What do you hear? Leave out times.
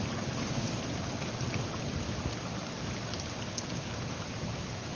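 Heavy rain falling steadily.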